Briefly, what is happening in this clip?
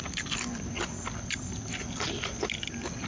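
A person biting and chewing crunchy food close to the microphone: many sharp, irregular crunches throughout.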